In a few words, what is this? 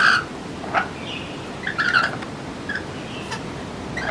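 lorikeet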